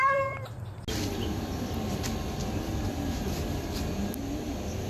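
A cat's meow rising and then falling in pitch, lasting under a second. About a second in it gives way to a steady outdoor background rumble and hiss.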